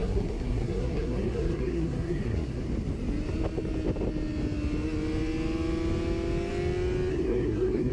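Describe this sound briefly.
Yamaha YZF-R6 inline-four engine running hard on a race track, its pitch climbing and falling in steps as the rider accelerates, shifts gear and slows for corners. Heavy wind rushing over the microphone underneath.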